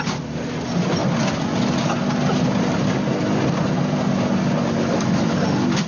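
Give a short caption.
Land Rover Defender 90's diesel engine pulling hard under load, heard from inside the cab.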